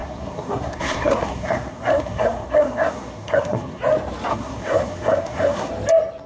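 A dog barking in a rapid run of short barks, about three a second, starting about a second in.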